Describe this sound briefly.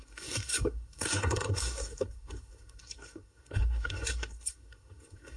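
Brown paper tape and a cardboard cereal box being handled: the tape crinkles and rubs as it is folded over and pressed onto the box's edges. Irregular rustles and small clicks.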